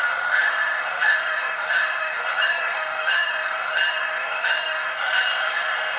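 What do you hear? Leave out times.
HO-scale model passenger train running on sectional track: a steady rolling and motor noise.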